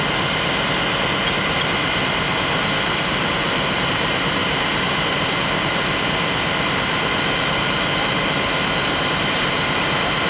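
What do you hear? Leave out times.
Heavy fire truck engines running steadily, a constant drone with several steady whining tones.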